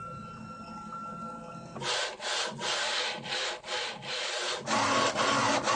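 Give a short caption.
Homemade 3D printer's stepper-driven gantry under test.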